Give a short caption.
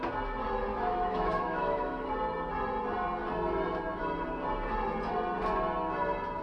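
Church bells rung in changes by a band of ringers on the ropes, heard loudly from the ringing chamber in the tower. The bells sound without a break, in repeated runs of strikes that step down in pitch.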